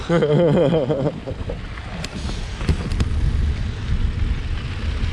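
Wind buffeting the microphone while riding a bike, a steady low rumble, with a few light clicks about one and a half to two and a half seconds in.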